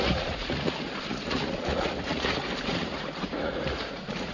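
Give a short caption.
Mountain bike riding downhill over a wet, rocky trail: tyres rumbling and splashing over stones and running water, with frequent sharp knocks and rattles from the bike as it hits rocks.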